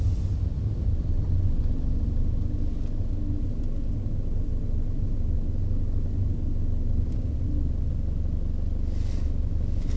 the city, the country & me: may 18, 2010
Berlin, Germany